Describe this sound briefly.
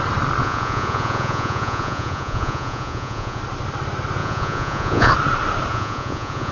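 Suzuki Raider 150 Fi's single-cylinder engine running steadily at low revs as the motorcycle rolls downhill in gear with the throttle closed.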